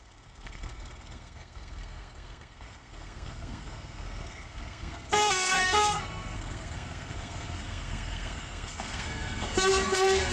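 Northern Ireland Railways 450 class diesel-electric multiple unit approaching, its running rumble building steadily as it nears. Its horn sounds a two-note blast about five and a half seconds in and a run of short blasts near the end.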